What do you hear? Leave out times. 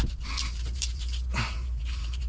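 Scattered light clicks and scratches from small metal screws, tools and model-car parts being handled, over a steady low hum.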